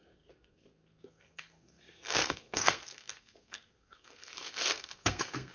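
Paper tissue crinkling and rustling as it is handled and unfolded, in a few short rustles with quiet between them.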